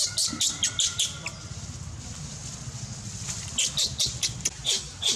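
Infant macaque squeaking in rapid runs of short, sharp high-pitched calls, about five a second, with a quieter pause in the middle.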